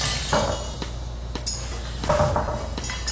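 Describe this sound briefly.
Metal parts clinking and knocking as they are handled and fitted together: about eight separate strikes, several ringing briefly.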